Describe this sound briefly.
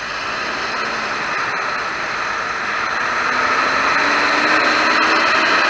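Motorcycle engine and riding noise.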